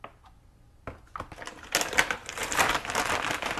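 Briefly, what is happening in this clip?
Kitchen food-preparation sounds: a metal spoon clinking and scraping against a ceramic bowl and mug.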